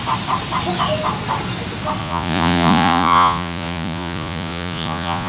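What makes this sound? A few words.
poultry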